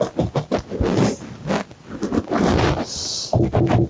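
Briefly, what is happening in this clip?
A paintbrush dabbing paint onto a canvas in quick light taps.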